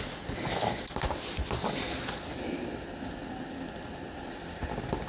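A few light clicks and rustles from a strip of adhesive tape being pressed onto a paper colour chart to fix a sample of diamond-painting drills, mostly in the first two seconds.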